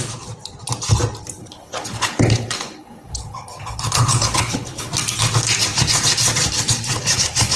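Kitchen knife sawing through a whole fish on a bamboo cutting board: a few separate knocks and scrapes, then from about halfway a quick, dense run of crunching, scraping strokes as the blade works through the body.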